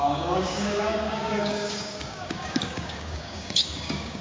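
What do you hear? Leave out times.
Basketball game sound in a hall: the ball bouncing on the hardwood court and voices of players and spectators.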